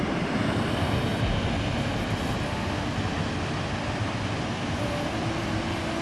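Water of a river rushing down a waterfall through a narrow rock gorge, a steady, even rush.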